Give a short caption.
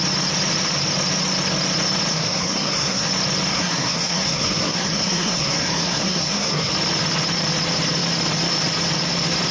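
Compressed air hissing steadily through an inflator chuck into a Jeep tire, with a high whistle over the hiss. Underneath, a steady low hum from the engine, held at about 2,000 RPM to drive the onboard air compressor, a converted Sanden A/C compressor.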